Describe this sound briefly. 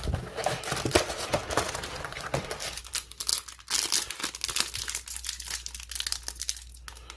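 A trading card booster pack's wrapper being torn open and crinkled by hand.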